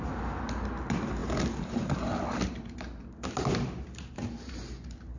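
Large cardboard box being opened by hand: irregular clicks, taps and scrapes of cardboard, with sharper knocks about half a second in and a little before three and a half seconds in.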